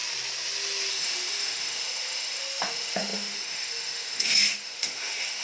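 Ground onion, chilli, garlic and ginger masala frying in oil in a kadhai with a steady sizzle, with a few sharp knocks of a spoon against the pan. About four and a half seconds in comes a brief, louder metallic clatter.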